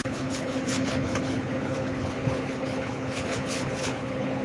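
Knife slicing through a watermelon's rind and flesh over a steel plate: a run of faint, short scraping cuts over a steady hum.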